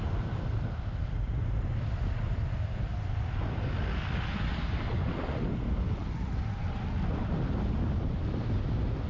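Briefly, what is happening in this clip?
Wind buffeting the microphone while riding a Bajaj Avenger 220 motorcycle, with the engine's steady low drone underneath.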